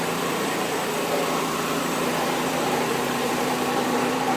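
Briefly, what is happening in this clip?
Handheld grinder running steadily with a continuous motor whine, its disc grinding the bevel on a marble slab's edge.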